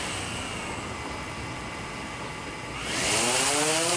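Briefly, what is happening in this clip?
DJI Phantom 3 Advanced quadcopter's propellers spinning at idle on the ground.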